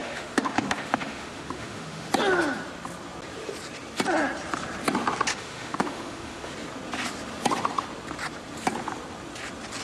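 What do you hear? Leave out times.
Tennis rally on a clay court: racket strikes on the ball at irregular spacing, many of them with a player's grunt, and shoes scuffing on the clay.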